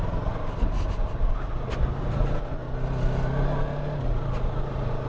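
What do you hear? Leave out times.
Yamaha sport motorcycle engine running under way on a rough dirt track, its note rising and falling with the throttle.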